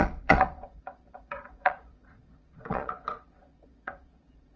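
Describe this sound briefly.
Kitchen knife chopping into cooked lobster on a wooden cutting board.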